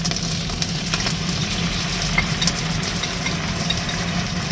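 Chicken thigh pieces sizzling in butter in a frying pan, a steady hiss with scattered crackles as the sweet-sour soy and ketchup sauce is poured in over them.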